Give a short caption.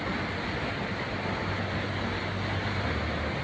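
Steady roar of a muddy debris flow, water and rock pouring down a cliff face.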